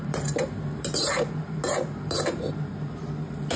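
Metal spoon knocking and scraping against an aluminium cooking pot as soya-chunk curry is spooned over rice: a string of irregular clinks and scrapes, the loudest just before the end, over a steady low hum.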